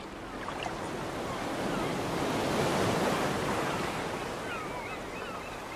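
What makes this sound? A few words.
sea waves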